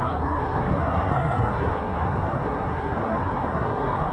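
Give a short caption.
Outdoor ambience: a steady rushing hiss with faint, scattered small-bird chirps and short trills.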